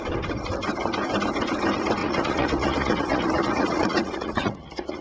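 Sewing machine running steadily at speed, free-motion quilting stitches through the layers of a quilt. It stops about four and a half seconds in.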